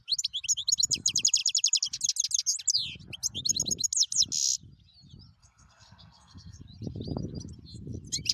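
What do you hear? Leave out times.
Caged European goldfinch singing: phrases of fast, high twittering and trills that repeat with short pauses between them. Low rumbling comes and goes underneath.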